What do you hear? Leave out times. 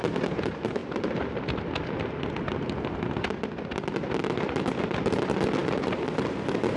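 Fireworks display: a dense, continuous run of crackling and popping bursts with no break, over the steady chatter of a large crowd.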